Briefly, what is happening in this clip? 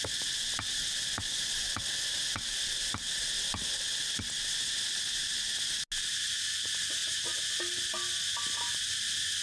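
Loud, steady chorus of insects, shrill and unbroken.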